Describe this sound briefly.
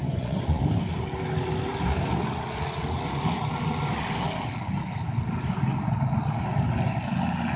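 Several full-size demolition derby cars' engines revving hard together, pitch rising and falling as the drivers rev, with occasional sharp crashes of the cars' bodies smashing into each other.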